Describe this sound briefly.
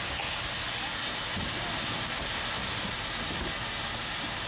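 Steady hiss and rumble of fire apparatus engines and pumps running at a working house fire, with a few faint knocks.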